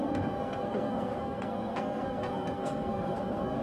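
Electric train's driver cab while running: a steady electrical hum over running noise, with about a dozen irregular sharp ticks.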